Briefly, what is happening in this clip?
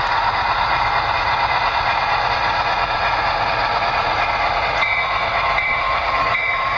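Model diesel train running along its track with a steady whine.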